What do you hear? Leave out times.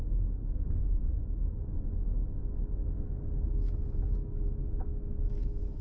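Cabin sound of a 2020 Chrysler Pacifica Hybrid driving slowly: a steady low road-and-tyre rumble with a constant hum from the hybrid drivetrain's motor.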